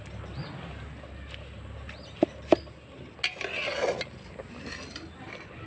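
Steady high drone of insects in the background, with two light metallic clinks of steel cookware about two seconds in and a brief rustle of handling just after.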